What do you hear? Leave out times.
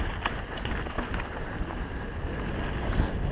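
Mountain bike riding fast down a dirt singletrack: a steady rumble of tyres on dirt and wind on the microphone, broken by sharp knocks and rattles from the bike over bumps and rocks.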